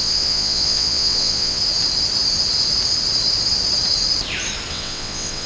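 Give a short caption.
Loud insect chorus.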